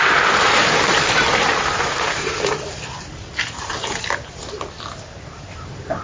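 Thickened milk pouring into a hot pan of grated carrots fried in ghee, a hiss that fades away over about three seconds. A few faint scrapes and taps of a wooden spatula stirring follow.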